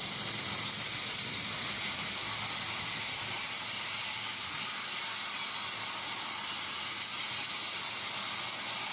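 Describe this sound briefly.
Loaded coal cars rolling past on the rails, their steel wheels making a steady hiss on the track.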